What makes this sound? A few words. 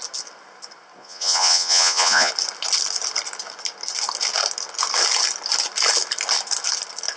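plastic bag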